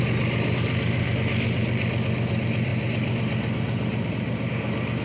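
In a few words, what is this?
freight train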